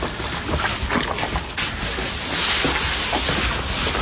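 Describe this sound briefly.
Rustling of hay and straw as a Welsh section D cob moves about his stable and pulls at his hay net, with a couple of sharp knocks later on.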